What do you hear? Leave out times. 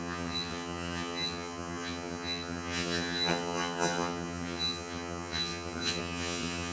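Short high key beeps from a photocopier's touchscreen panel, one for each tap, about nine in all at uneven intervals. A steady low hum runs underneath.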